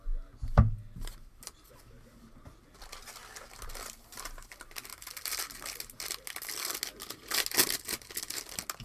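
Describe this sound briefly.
Foil trading-card pack wrappers crinkling and tearing as packs are opened and the cards handled, with a few soft low thumps.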